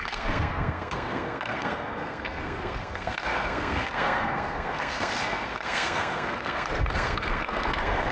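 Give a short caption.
Ice hockey skates carving and scraping across the rink ice in a steady rush.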